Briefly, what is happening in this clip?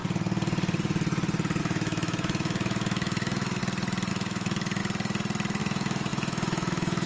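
Simplicity 4208 lawn tractor's small petrol engine running steadily while the tractor is driven across the grass.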